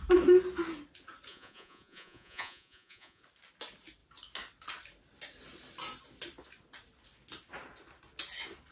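Mukbang eating sounds: pani puri and chatpate being crunched and chewed close to the microphone, with scattered light clicks and crackles at irregular intervals.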